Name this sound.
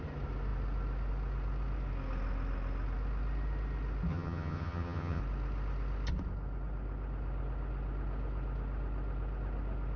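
snowcat engine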